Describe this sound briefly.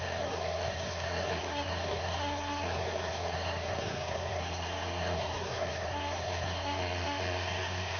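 Homelite XL-12 two-stroke chainsaw powerhead of a 1966 US Army generator set being pull-started. A few clicks and rattles from the recoil starter come first.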